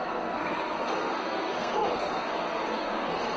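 Steady hissing room noise with no distinct events. A single soft spoken word comes about halfway through.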